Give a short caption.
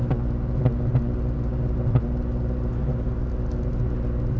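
BMW E36 328i straight-six with a loud exhaust, heard from the cabin on the move. The engine note rises and falls with the throttle.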